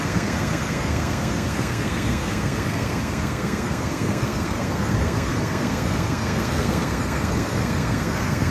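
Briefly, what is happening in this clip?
Ocean surf breaking on a beach, a steady rush of noise with wind buffeting the microphone.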